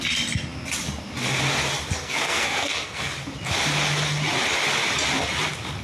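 Loose plastic LEGO bricks clattering and rustling in repeated bursts with small sharp clicks as a hand stirs through a pile of them on a tiled floor.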